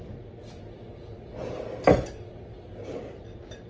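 Kitchenware being handled at a stand mixer: soft scraping and light clicks, with one sharp clunk about two seconds in.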